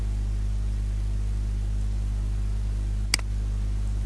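Two sharp computer mouse clicks, one right at the start and one about three seconds in, over a steady electrical hum and hiss.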